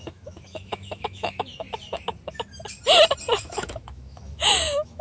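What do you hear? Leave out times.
A person laughing helplessly: a fast run of short breathless gasps.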